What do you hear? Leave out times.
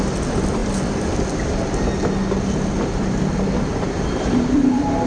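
Suburban electric train running.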